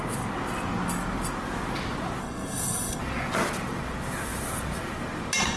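A light click, then a sharper, louder clack with a brief ring as a steel gyuto blade is laid down flat on an Okudo Suita natural sharpening stone.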